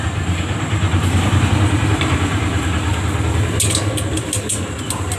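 A steady low hum, with a few light clicks and taps near the middle as raw fish pieces are handled and set into a steel bowl.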